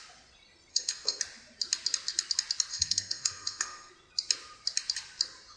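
Computer keyboard keys tapped in quick runs of several light clicks a second, with short pauses between the runs.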